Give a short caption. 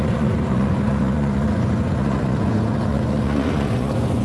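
Several 1960s Super Stock drag cars' V8 engines idling together in a steady, deep rumble as the cars creep forward.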